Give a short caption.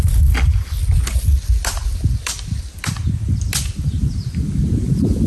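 Footsteps on a gravel trail under a low rumble of wind or handling on the microphone.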